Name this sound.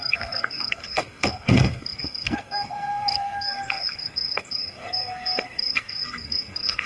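rooster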